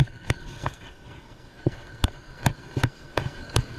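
Conventional surf-fishing reel being cranked to bring in a hooked fish, clicking about two to three times a second as the handle turns, with a short break about a second in.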